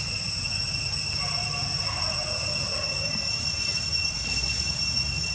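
Steady, unbroken high-pitched insect drone, as from cicadas, over a low outdoor rumble.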